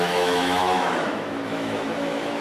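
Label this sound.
engine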